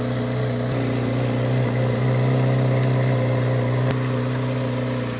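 Chevrolet Corvette C8 Z06's 5.5-litre flat-plane-crank V8 idling as the car creeps slowly out of the garage past the camera. The steady low hum grows a little louder midway as the car comes closest, then eases off, with one brief click about three and a half seconds in.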